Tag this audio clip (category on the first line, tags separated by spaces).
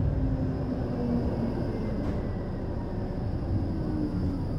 Soundscapes > Urban
transport tram